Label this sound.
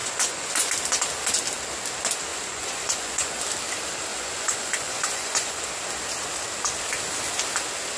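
hose spray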